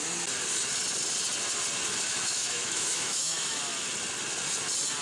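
A start line full of vintage twinshock motocross bikes revving their engines together while waiting at the gate, many engine notes rising and falling over one another.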